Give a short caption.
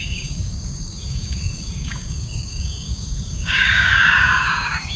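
Insects droning steadily and high.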